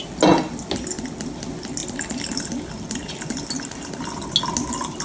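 Vodka glugging out of the bottle's neck into a glass mason-jar mug of orange juice: a steady run of evenly repeating gurgles. A single sharp knock about half a second in.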